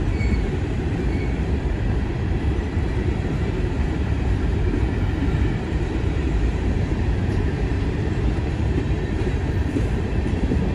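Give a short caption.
Loaded Herzog ballast hopper cars rolling past at close range: a steady rumble of steel wheels on the rails.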